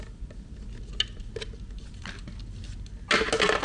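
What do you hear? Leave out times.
Hard plastic parts of an Enolux S7 Lite wet-dry vacuum being handled: scattered clicks and knocks as the water tanks and caps are taken off, opened and fitted back.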